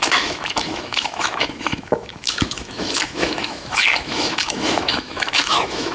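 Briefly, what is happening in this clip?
Close-miked chewing of Greek beef patties and rice: a steady run of wet mouth smacks and small clicks.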